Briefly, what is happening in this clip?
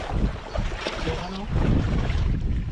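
Wind buffeting the microphone with a steady low rumble.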